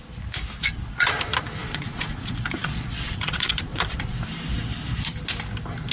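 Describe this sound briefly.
Ratchet wrench clicking in short irregular runs as the flywheel bolts are worked.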